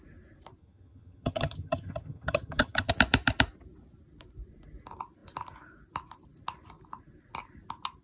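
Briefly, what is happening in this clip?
Plastic fork clicking and scraping against plastic tubs while scooping thick hair conditioner, in scattered clicks with several short bursts of rapid clicking.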